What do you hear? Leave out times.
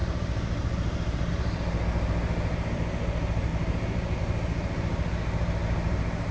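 Single-engine light aircraft's piston engine and propeller running steadily, heard inside the cockpit on final approach.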